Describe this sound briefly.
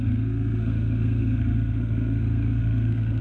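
Predator 212 single-cylinder four-stroke engine running under load, driving the vehicle's wheels through the chain transmission with the dog clutch engaged, with drivetrain clatter.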